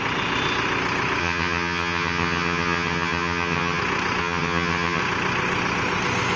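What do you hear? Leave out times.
Manitou Ranger backhoe loader's diesel engine running steadily while the backhoe boom is worked on the hydraulics.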